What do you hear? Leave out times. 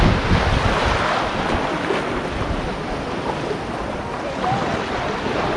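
Wind buffeting the microphone over the steady rush of sea water, with gusty low rumbles throughout.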